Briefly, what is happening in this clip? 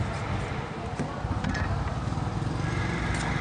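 Meat cleaver chopping through a side of pork on a wooden table.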